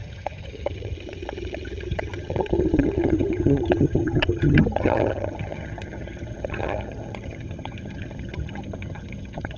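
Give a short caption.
Underwater sound heard through a GoPro's housing.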